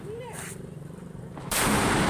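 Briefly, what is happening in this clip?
Aerial firework going off.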